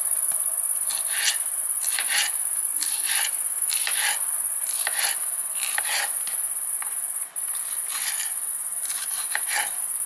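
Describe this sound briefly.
Kitchen knife chopping a tomato on a wooden cutting board: irregular short taps of the blade on the board. Under it runs a steady high-pitched drone.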